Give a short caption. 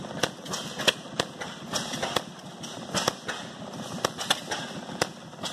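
Small antique stationary gas engines running, their exhausts firing in sharp, irregular pops.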